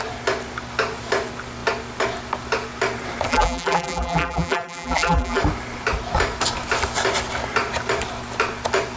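Vintage pendulum kitchen clock's brass movement ticking, about three ticks a second, with an uneven, limping tick-tock rather than a smooth one: the clock is out of beat, and its crutch rod needs bending to centre it. A few duller knocks come about halfway through.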